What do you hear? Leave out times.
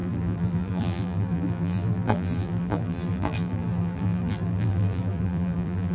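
A hand wrench clinking on a crankcase nut of a VW Beetle engine as the nut is loosened.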